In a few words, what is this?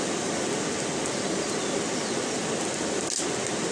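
campfire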